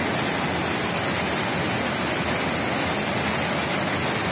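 Swollen torrent in flood, muddy water churning and rushing down a concrete-walled channel in a loud, steady rush.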